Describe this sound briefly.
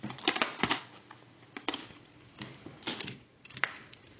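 Handling sounds of an Element Case Vapor aluminium bumper being taken apart.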